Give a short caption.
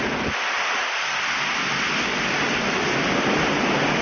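Heavy rain falling steadily in a thunderstorm downpour, a dense, even hiss.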